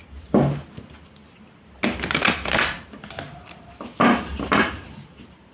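Tarot cards being handled and laid down on a tablecloth: short papery slaps and swishes about a second apart, with a longer run of rustling about two seconds in.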